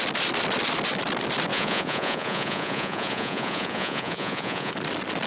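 Loud, gusty wind buffeting on the microphone of a boat under way at speed, over the running of its Johnson 150 two-stroke V6 outboard and the rush of water from the wake.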